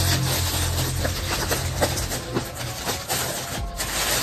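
Loose clear plastic wrap crinkling and rustling as it is pulled off a cardboard box, with many small crackles.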